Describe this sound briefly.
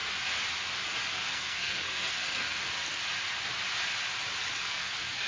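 Chinese-built QJ 2-10-2 steam locomotive working.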